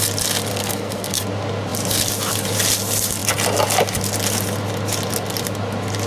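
Protective packaging being pulled off a table lamp by hand: irregular crinkling and rustling with small crackles and clicks, over a steady low hum.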